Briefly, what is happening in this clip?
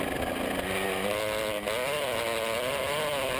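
125 cc two-stroke motocross bike engine being ridden hard, its pitch repeatedly rising and dropping as the throttle opens and closes.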